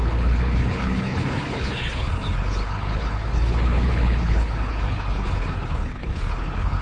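Heavy diesel truck engine sound: a steady low rumble, with a short hiss and squeaks about two seconds in.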